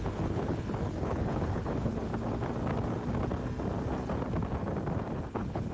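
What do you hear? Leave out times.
Motorcycle engine running steadily while riding at road speed, mixed with wind rushing over the microphone.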